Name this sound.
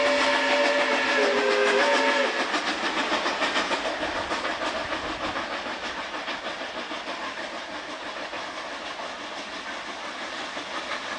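steam locomotive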